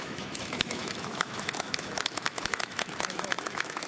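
Audience clapping: many scattered sharp hand claps, growing denser after the first second, with some voices mixed in.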